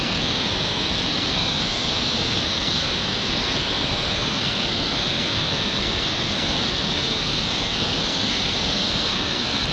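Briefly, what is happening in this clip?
Loud, steady rush of whitewater: a river pouring over a drop into churning rapids, heard right at the water's surface.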